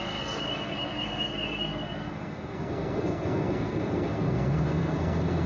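Steady running rumble inside a moving Adelaide Metro diesel railcar. A thin, high, steady tone stops about two seconds in, and a low drone comes in and grows louder about four seconds in.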